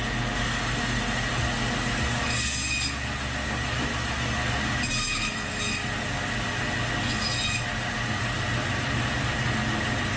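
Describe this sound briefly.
Meat-cutting bandsaw running as its blade cuts through pieces of a goat's head: a steady, loud machine whine with a thin steady tone.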